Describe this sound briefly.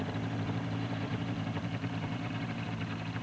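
Engine and propeller of an Avid Amphibian floatplane running at low power as it taxis on the water.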